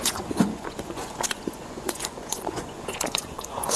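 Close-miked mouth sounds of a person eating grilled vegetable skewers: chewing and biting with many short wet clicks and smacks, and a louder bite near the end.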